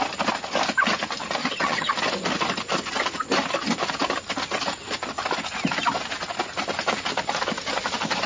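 A flock of broiler chickens pecking feed from a trough feeder: a dense, rapid tapping of beaks with a few short clucks.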